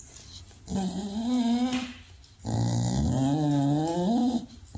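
A bulldog vocalizing back at its owner in drawn-out calls whose pitch wavers up and down: one about a second in, a longer one after it, and a third starting near the end.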